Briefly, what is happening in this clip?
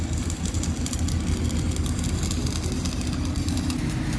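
Arc welding on a steel sheet pile, crackling and sputtering irregularly over the steady low running of an engine.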